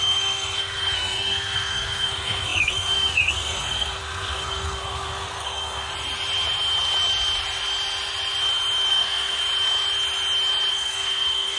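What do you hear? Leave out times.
Stihl MS880 two-stroke chainsaw running at high revs in a steady even whine.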